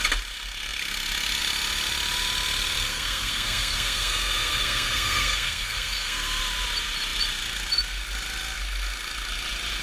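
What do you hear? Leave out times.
Go-kart engine running at speed, its pitch rising and falling as the kart brakes and accelerates through the corners, under a heavy rumble of wind on the onboard camera's microphone.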